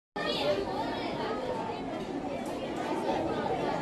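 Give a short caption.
Audience chatter.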